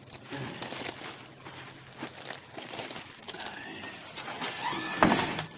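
Rustling and crinkling of paper with scattered clicking handling noises, and one sharp knock about four and a half seconds in.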